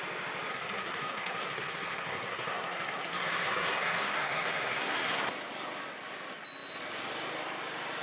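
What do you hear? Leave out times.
Engine of an Iseki PZ73 seven-row riding rice transplanter running steadily as the machine drives.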